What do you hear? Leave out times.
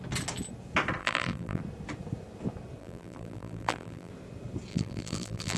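A string of sharp metallic clicks and clinks at irregular intervals, from the rifle's bolt being worked after the shot.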